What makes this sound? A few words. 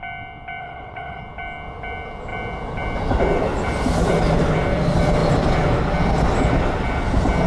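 railroad crossing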